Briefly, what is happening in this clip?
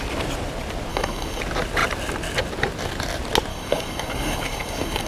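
Hands handling a plastic trail camera and its nylon strap mount, making scattered light clicks, scrapes and rustles.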